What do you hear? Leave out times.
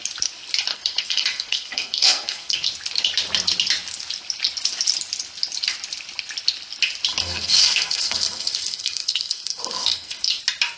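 Battered fish pieces deep-frying in a karahi of hot oil, sizzling and crackling steadily, with a few dull knocks.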